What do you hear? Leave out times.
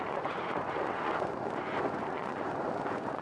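Road and wind noise of a moving car, an uneven rush with wind buffeting the microphone.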